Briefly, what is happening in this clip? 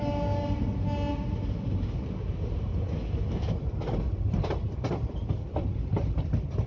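Passenger train running at speed, heard from an open coach door: a steady rumble of wheels on track.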